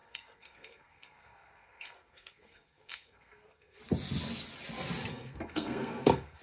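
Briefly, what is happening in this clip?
Workbench handling sounds: small tools clicking and tapping on a wooden worktop.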